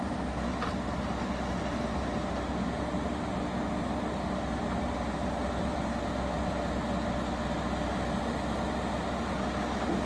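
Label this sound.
excavator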